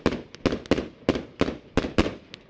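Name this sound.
fireworks cake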